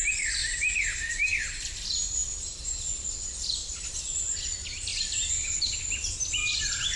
Thuin, Belgique - Birds in the forest
Eurasian Blackcap, Common Chaffinch, Blackbird, Robin, juvenile Great Tit.
Thuin, Belgium